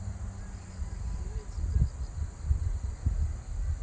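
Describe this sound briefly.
Wind buffeting the microphone in gusts over a steady high chirring of insects.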